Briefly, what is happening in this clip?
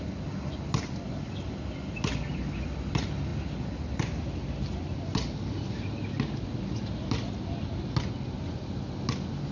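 A basketball bouncing on a hard outdoor court.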